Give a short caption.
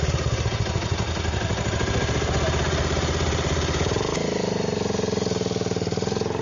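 Motor scooter engine running and revving as it pulls away.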